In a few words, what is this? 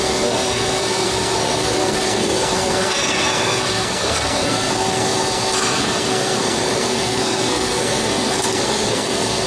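air drill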